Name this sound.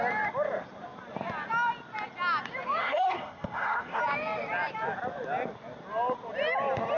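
voices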